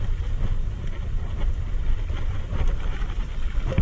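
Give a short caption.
Mountain bike ridden fast over a dirt trail: heavy wind buffeting on the microphone over tyre noise, with the bike rattling and clicking over bumps.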